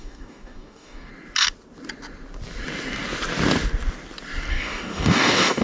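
Hunting skis sliding over snow in two long swishes about two seconds apart, after a short sharp click a second in.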